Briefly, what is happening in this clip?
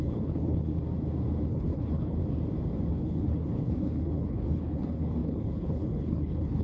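Cabin noise of a Boeing 737-800 in flight, heard inside the cabin by the window over the wing: the steady drone of its CFM56-7B turbofan engines and the airflow, with faint steady whines above it.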